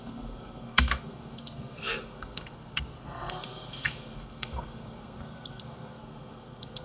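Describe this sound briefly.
Computer keyboard keys and mouse buttons being clicked: about a dozen faint, short clicks at irregular intervals, over a faint steady hum.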